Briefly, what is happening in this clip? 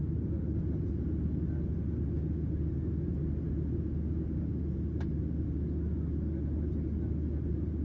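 Steady low roar in the cabin of a Boeing 737-700 climbing after takeoff: its CFM56-7B turbofan engines and the rush of air past the fuselage.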